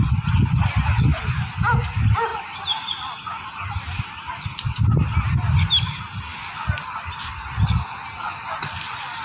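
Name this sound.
microphone noise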